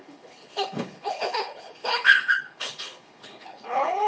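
Toddler laughing in short bursts while being swung around. Near the end a dog starts a long, wavering howl.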